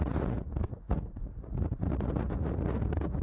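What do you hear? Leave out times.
Loud wind noise on the microphone from the airflow of a paraglider in flight, steady and rushing, dropping briefly a few times.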